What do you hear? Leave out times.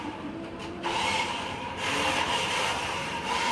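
Rechargeable toy remote-control car driving on a concrete floor: its small electric motor whines and its wheels roll, the sound swelling and fading as the car speeds up and slows.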